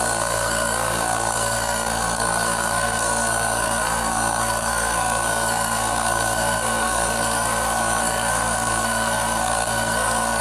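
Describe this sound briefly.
Harbor Freight 10-gallon air compressor running steadily, its electric motor and pump filling the tank while drawing about 13.5 amps.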